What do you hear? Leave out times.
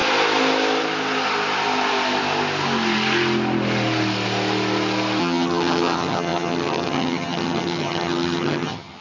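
A Ford mud bog truck's 557 cubic-inch V8 at high revs through a mud pit.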